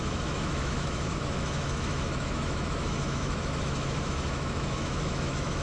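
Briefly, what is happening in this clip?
Helicopter engine and rotors running steadily. The noise is constant and carries a strong low hum.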